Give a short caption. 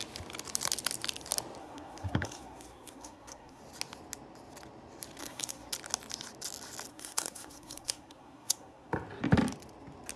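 Foil wrapper of a Panini Score football card pack crinkling in the hands and being torn open, a stream of irregular crackles.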